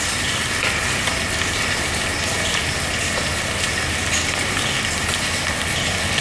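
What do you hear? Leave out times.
Recorded rainfall.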